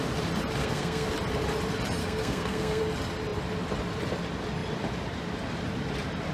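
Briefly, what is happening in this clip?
CSX passenger cars rolling past on the rails, their steel wheels making a steady rumble with rail clatter throughout.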